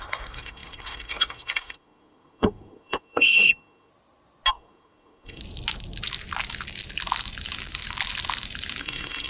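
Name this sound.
running water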